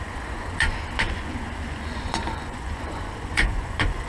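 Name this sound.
ratchet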